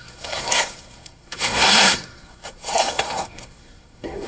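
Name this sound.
drain snake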